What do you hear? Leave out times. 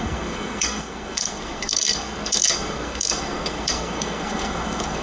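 Socket wrench and extension clicking and clinking against metal while working on the exhaust fasteners of a ULPower UL350iS engine.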